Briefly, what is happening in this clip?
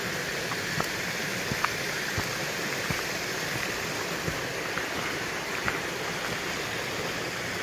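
Running water of a stream, a steady rushing hiss that hardly changes, with a few faint ticks here and there.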